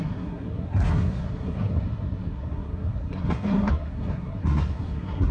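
Aerial fireworks shells bursting in a rapid string of booms, about half a dozen in all, the loudest a little over half a second in, over a continuous low rumble of further bursts.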